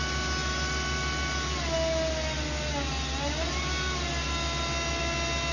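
A new crawler drilling rig and its portable air compressor running steadily during commissioning, with a deep even engine hum and a high whine. Halfway through, the whine drops in pitch and then climbs back up.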